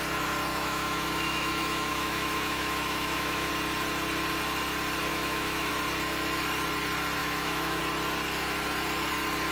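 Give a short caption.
Engine of a 13-horsepower high-pressure sewer jetter running steadily under load while its hose jets water into a clogged drain.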